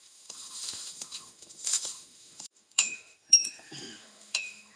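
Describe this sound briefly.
Soft squelching of hands mashing chalta and kul in a steel bowl.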